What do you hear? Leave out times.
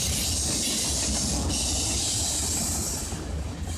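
Freight train cars rolling past close by: a low rumble of wheels on rail with a high-pitched wheel noise.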